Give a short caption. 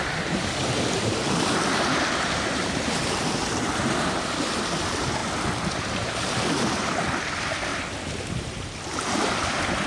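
Small waves washing up and draining back over a pebble beach.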